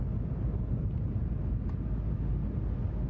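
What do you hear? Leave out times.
Locomotive air horn sounding the grade-crossing signal from inside the cab of an EMD GP9R: two long blasts, a short one.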